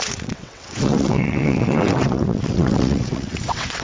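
Steady rustling and rumbling noise, starting about a second in, of someone pushing through low wild blueberry bushes and grass close to the microphone.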